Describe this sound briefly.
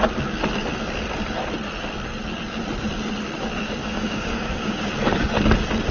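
Mountain bike rolling down a dry dirt trail: steady tyre noise on the dirt and a low rumble, with knocks and rattles from the bike over bumps.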